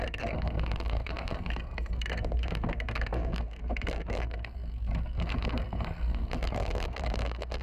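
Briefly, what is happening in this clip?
A YT Capra 27.5 mountain bike descending a rough dirt downhill trail, heard from a GoPro mounted on the bike: constant wind rumble on the microphone, tyres rolling and skidding over dirt and rocks, and frequent rattles and knocks from the chain and frame over bumps.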